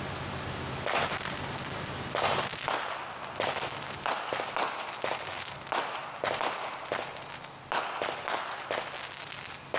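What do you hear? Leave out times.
Aerial fireworks going off.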